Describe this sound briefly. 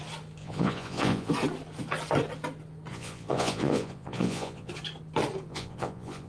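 Cardboard box and packaging being handled: irregular knocks, taps and rubbing as parts are lifted out and the box flaps are folded.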